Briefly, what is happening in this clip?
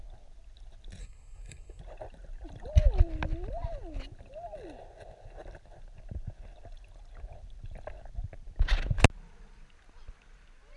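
River water sloshing, splashing and gurgling around a camera held at and under the surface of a fast-flowing river.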